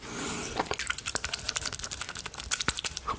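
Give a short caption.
Close-up wet mouth sounds from sucking and licking a hard candy cane: a dense, irregular run of clicks and smacks.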